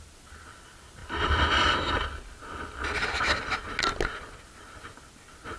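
Handling noise right at the camera: two stretches of rustling and scraping, then two sharp clicks in quick succession about four seconds in.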